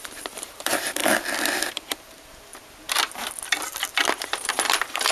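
Handling noise from plastic Littlest Pet Shop figures moved by hand close to the microphone: a scatter of light clicks, taps and scrapes, with a short quieter pause a little past one and a half seconds in.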